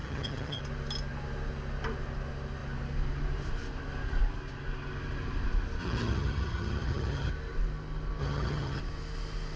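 Fishing boat's engine and deck machinery running with a steady low drone, with a few scattered knocks.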